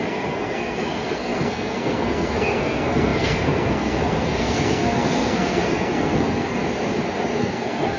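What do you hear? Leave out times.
Steady low rumble and hum of an N700A Shinkansen train standing idle at a station platform.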